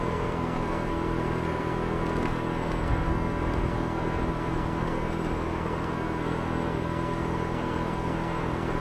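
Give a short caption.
Motorcycle engine running steadily at riding speed, with a thin steady whine above it and a rush of road and wind noise.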